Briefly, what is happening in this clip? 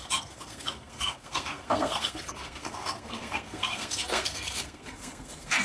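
Staffordshire Bull Terrier panting and sniffing with its nose in the bowl of an iFetch automatic ball launcher, with many small clicks and knocks of the plastic.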